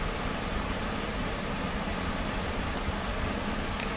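Light computer mouse clicks, several scattered and a few in quick succession near the end, over a steady low hum and hiss from the computer and the microphone.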